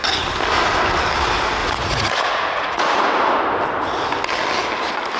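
Hockey skates scraping and gliding on rink ice, with a handful of sharp, irregular clacks of a hockey stick and puck on the ice, the loudest a little over one and a half seconds in.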